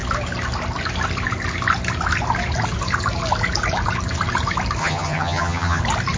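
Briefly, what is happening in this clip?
Water trickling and splashing into a small tub pond from an inflow, with many small plinks and gurgles over a steady wash.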